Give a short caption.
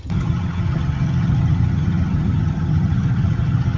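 Dodge Dakota R/T's 5.9-litre V8 engine running.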